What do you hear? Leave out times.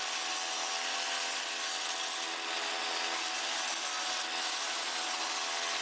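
Small petrol engine of a walk-behind machine running steadily.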